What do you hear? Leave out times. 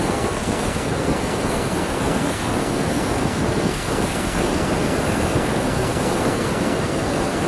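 Model Transall C-160 in flight: a steady rush of wind over the wing-mounted camera's microphone, with the thin high whine of the motors and propellers drifting up and down in pitch.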